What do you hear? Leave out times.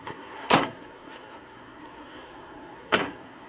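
Heavy clunks of the Volvo XC90's tailgate and doors being shut and opened.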